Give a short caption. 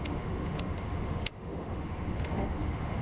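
Interior running noise of a Meitetsu 2200 series electric train: a steady rumble from the wheels and running gear, with scattered clicks.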